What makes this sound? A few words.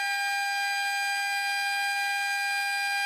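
siren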